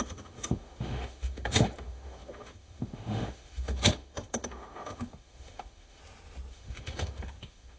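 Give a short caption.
Metal adjustable wrenches clicking and clinking against the nut of a flexible faucet supply line and its shut-off valve as the nut is tightened, one wrench holding the valve as a backup while the other turns. Scattered, irregular metallic clicks and knocks.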